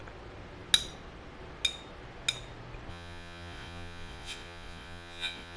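A metal fork clinks against a ceramic plate about six times, short and ringing, with quiet chewing in between.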